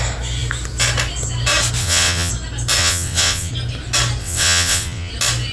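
Irregular short scratchy clicks, a couple a second, over a steady low hum.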